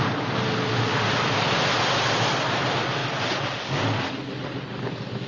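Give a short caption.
Valiant Charger engine running hard and revving.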